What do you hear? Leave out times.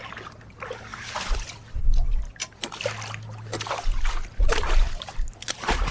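Sea water splashing and sloshing against the side of a small boat as a hooked fish is lifted out, unhooked and let go back into the water. Irregular splashes come in several bursts, mixed with low thumps.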